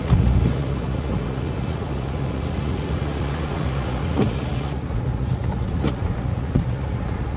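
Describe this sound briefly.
Vehicle driving on a snow- and slush-covered highway: steady engine hum and tyre noise, with a few short knocks along the way.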